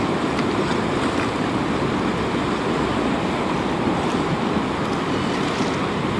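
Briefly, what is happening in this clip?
Steady rush of water flowing at a dam, with wind on the microphone.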